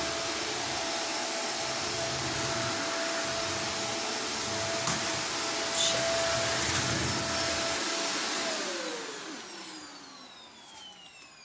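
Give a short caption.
Vacuum cleaner running steadily with a steady tone over its rushing noise.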